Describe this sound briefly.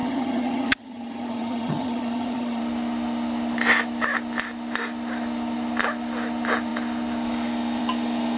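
HHO electrolysis gas bubbling through a glass jar of electrolyte over a steady low hum.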